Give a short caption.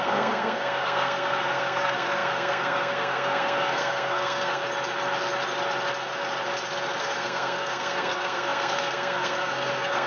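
Metal lathe running while a large twist drill bores into a spinning aluminum workpiece, the cut throwing off curling chips.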